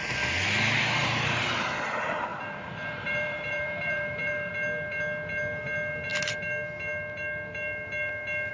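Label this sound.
crossing bell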